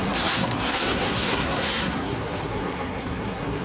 Schloßpark, Spandauer Damm, Berlin, Germany - Dryleaves